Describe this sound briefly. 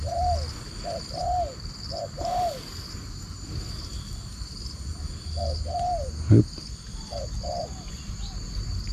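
Insects trilling steadily at a high pitch, with an animal giving short rising-and-falling hooting calls in quick runs of several.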